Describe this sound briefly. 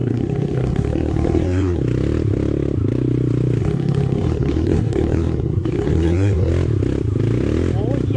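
Dirt bike engine revving hard under load on a steep, muddy trail climb.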